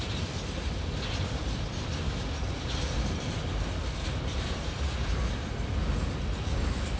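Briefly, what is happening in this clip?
Cars of a long CSX mixed freight train rolling past: a steady rumble of steel wheels on the rails, with now and then a clack as the wheels pass rail joints.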